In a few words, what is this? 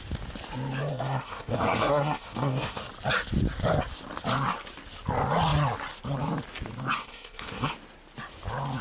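dog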